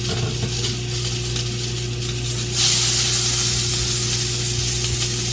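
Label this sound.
frying pan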